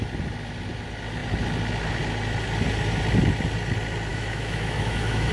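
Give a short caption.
Terex TC35 mini excavator's diesel engine running under hydraulic load as the boom and bucket are worked.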